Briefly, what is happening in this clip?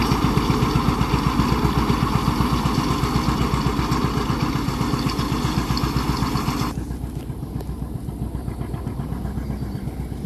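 John Deere 720's two-cylinder engine running under load as the tractor pulls a hay rake, a steady pulsing beat that grows fainter as it moves away.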